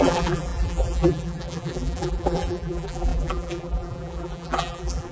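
Thick tomato-sauced lamb and chickpeas being scraped out of a pot with a wooden spatula and dropping into a pot of boiling water: soft splashes and plops, loudest right at the start, then a few fainter ones.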